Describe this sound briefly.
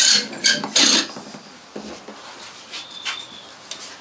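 Hand-cranked pasta machine being turned, its gears and cutting rollers giving a loud rasping rattle as a sheet of dough is cut into thin noodles.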